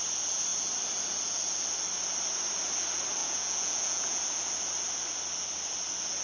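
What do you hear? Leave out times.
Cicadas singing in a steady, high-pitched chorus over the continuous wash of sea surf.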